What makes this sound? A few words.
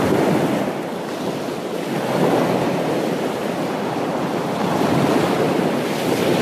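sea waves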